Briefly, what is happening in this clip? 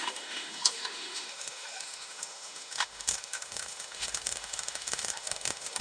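Metal clicks and knocks as a motorcycle muffler is pushed onto its exhaust pipe and its mounting bolt fitted: a few sharp single knocks.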